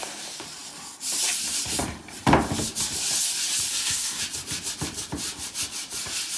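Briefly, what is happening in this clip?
A round bristle brush scrubbing brine onto the rind of a wheel of alpine cheese, rubbing in quick back-and-forth strokes: the wet smearing that ripening cheese gets daily.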